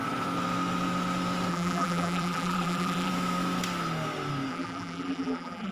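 Food processor motor running on its mixer setting with a steady high whine, then slowing near the end, its pitch falling. The motor is turning normally again after being repaired for not spinning.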